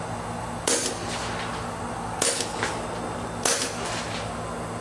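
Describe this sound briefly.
Browning Buck Mark .22 LR pistol with an SWR Spectre suppressor firing ten pretty quiet shots.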